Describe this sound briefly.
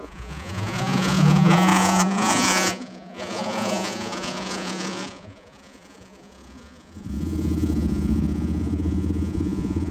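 Cars and motorbikes accelerating hard away one after another, each engine rising in pitch as it revs up through the gears, with short quieter gaps between passes.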